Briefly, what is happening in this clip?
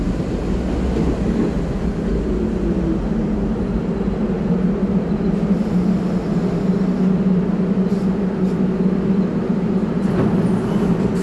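R44 subway train pulling into the station, its wheels rumbling on the rails.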